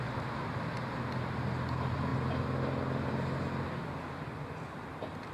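First-generation diesel multiple unit's underfloor diesel engines running, a steady low note that swells for a couple of seconds and then eases back.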